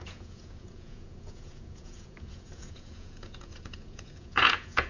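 Tarot cards being shuffled by hand: quiet card-handling clicks and rustles, then two sharp shuffling bursts near the end.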